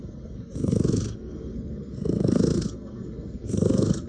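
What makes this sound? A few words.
cat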